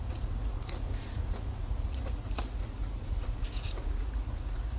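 Crisp clicks and crackles from magnolia petals being handled and bitten, with one sharp crunch near the end, over a low steady hum.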